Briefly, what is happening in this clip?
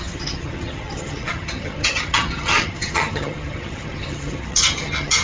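Irregular sharp metal clinks and taps of steel elevator-door sill brackets, rails and fasteners being handled and fixed by hand.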